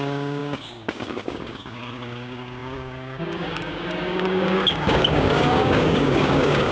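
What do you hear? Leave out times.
Skoda Fabia WRC rally cars' turbocharged four-cylinder engines revving hard through the gears on several passes. The pitch climbs and drops with each shift and throttle lift, with a few sharp cracks.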